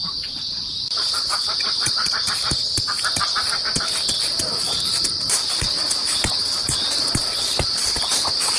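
A hand tool digging and chopping into soil around a wild bamboo shoot: scraping and small knocks from about a second in, then five sharp strikes about half a second apart near the middle. Insects chirr steadily and high-pitched underneath.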